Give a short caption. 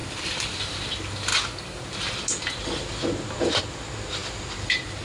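Stainless mesh strainer scooping fried dough balls out of hot oil in a wok: the oil keeps up a steady sizzle, broken by scattered sharp clinks and scrapes of the strainer against the wok.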